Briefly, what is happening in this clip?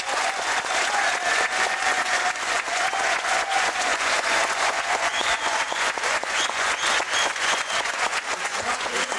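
A large crowd applauding at length, a dense, steady clatter of many hands clapping, with voices calling out over it.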